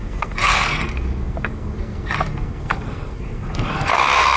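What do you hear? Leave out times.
A few light metal clicks as the spark plug socket is set in place.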